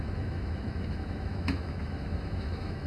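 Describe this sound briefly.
Steady low machine hum.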